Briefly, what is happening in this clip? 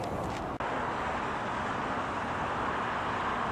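Jet engine noise from a Boeing 747 freighter taxiing.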